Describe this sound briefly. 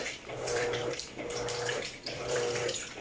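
Electrolux top-load washing machine agitating a heavy king-size blanket in a full tub of water.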